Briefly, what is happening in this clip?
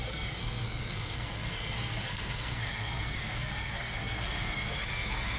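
InStyler rotating heated-barrel hair iron running, its motor turning the barrel through a section of hair with a steady high-pitched whine over a low hum.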